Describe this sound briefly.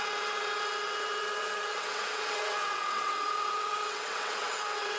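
CNC router spindle running with a small end mill cutting a pocket in 6061 aluminium on an adaptive toolpath: a steady machining noise with several cutting tones that switch between pitches as the tool changes direction.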